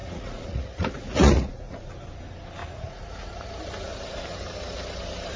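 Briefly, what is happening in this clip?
Hyundai Tucson ix turbo-diesel engine idling steadily, with about ten sharp clicks and knocks scattered over it.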